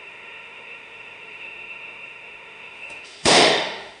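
Oxyacetylene rosebud torch flame burning with a steady hiss, then a single loud, sharp pop about three and a half seconds in that dies away quickly.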